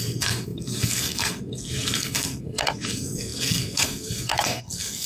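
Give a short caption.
Hands squeezing and kneading raw minced beef mixed with chopped onion and flour in a glass bowl: wet squishing and crunching in short patches, with a few sharp clicks.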